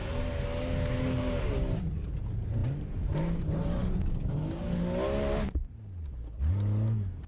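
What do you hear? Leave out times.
Jeep Grand Cherokee engine heard from inside the cabin while it is driven over an off-road course.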